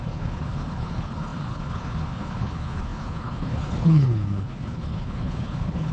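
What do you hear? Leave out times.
Steady hum of running air-conditioning equipment, with a few faint constant tones.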